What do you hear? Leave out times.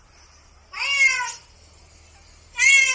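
Recorded cat meows played from a mobile phone.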